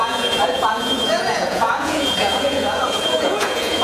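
Several people talking over one another, with a thin, steady high-pitched tone that breaks off about a second in and comes back about two seconds in.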